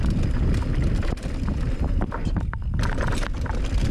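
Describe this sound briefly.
Mountain bike riding down a rough trail: tyres rolling over dirt and rock with the bike rattling over bumps, under a constant rumble of wind on the microphone.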